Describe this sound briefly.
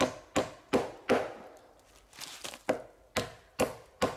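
Hammering on wood.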